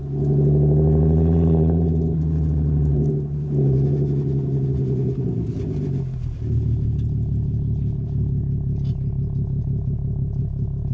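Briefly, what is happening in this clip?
VW Golf 4 R32's 3.2-litre VR6 heard at the tailpipe of its F-Town Aggressor 2.5-inch cat-back exhaust, its note swelling and easing with the throttle and dipping briefly a few times.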